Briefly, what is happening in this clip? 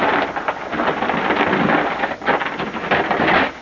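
Newspaper rustling and crinkling as the sheets are folded over from the corners around a handful of fat and sawdust: a steady stream of irregular crackles.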